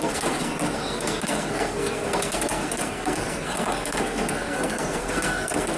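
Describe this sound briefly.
Birds calling after rain.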